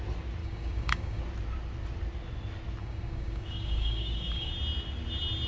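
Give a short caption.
Steel tweezers prying a laptop key's plastic scissor clamp off the keyboard.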